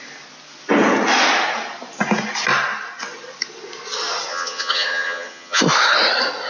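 Handling noises at a lectern microphone: bursts of rustling, a few clicks with one sharp click just under three seconds in, and a second, louder rustle near the end.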